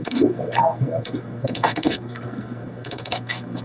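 Clicking of computer keys: scattered single presses, then a quick run of several keystrokes about three seconds in.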